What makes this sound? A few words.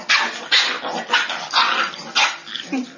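puppy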